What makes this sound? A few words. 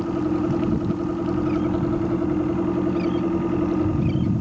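boat motor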